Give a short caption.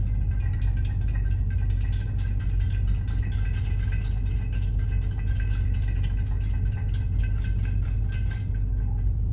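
Ice cubes clicking into a glass mixing glass one at a time.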